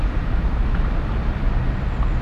Soundscapes > Urban
City of Ghent 2
Soundscape of the city of Ghent. December 2025. Recorded with Stogie microphones in a Zoom F3.
ambiance, belgium, city, gent